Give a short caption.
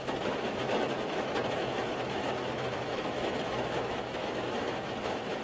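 Rain pattering steadily on a car's roof and windshield, heard from inside the cabin as a dense, even patter of fine drops.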